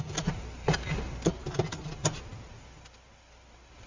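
A handful of faint, sharp plastic clicks and taps as the black mesh panel inside an HP Envy desktop's metal case is handled and worked loose, the loudest about a second in.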